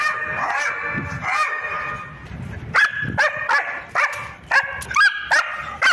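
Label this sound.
dog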